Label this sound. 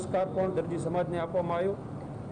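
speech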